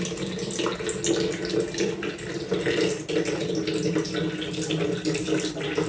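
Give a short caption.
Water running steadily out of a small pipe spout in the wall and splashing into a plastic cup and basin, with many small splashes and drips. It is leak water coming through the wall from the neighbour's pipe.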